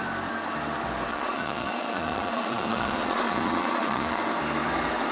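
Electric stand mixer running steadily, its beaters whipping instant whipped cream powder and water in the bowl; the motor whirs with a faint steady whine and cuts off at the very end.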